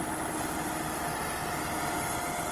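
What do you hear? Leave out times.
Diesel engine of a Bomag BW 211D-40 padfoot (sheepsfoot) roller running steadily as it compacts loose laterite, a constant drone with a steady hum over it.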